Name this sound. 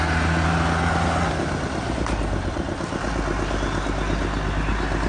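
engine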